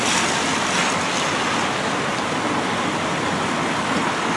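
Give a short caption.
Diesel engines of farm tractors, John Deere tractors among them, running as they drive past one after another, with tyres hissing on the wet road.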